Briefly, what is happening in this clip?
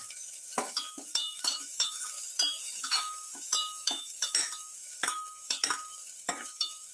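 Garlic cloves and sliced onion sizzling in oil in a metal pan, with a spatula stirring and scraping against the pan in quick, repeated strokes.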